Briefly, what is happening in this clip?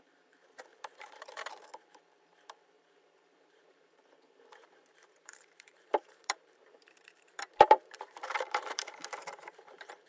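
Handling of PVC drain pipe, fittings and a can of pipe cement.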